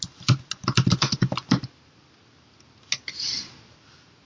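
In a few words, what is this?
keyboard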